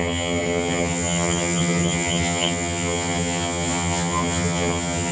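Night insect chorus: a steady high-pitched drone, with a short run of quick chirps, about four a second, starting about half a second in.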